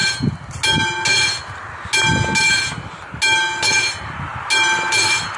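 Classic electromechanical level-crossing warning bell ringing in double strokes, a ding-ding about every second and a half, over a low rumble. It is the crossing's warning that a train is approaching, sounding with the flashing red lights.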